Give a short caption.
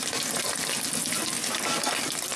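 Whole boiled eggs sizzling in hot oil in an aluminium kadhai, with frequent sharp clicks and scrapes of a metal spatula turning them in the pan.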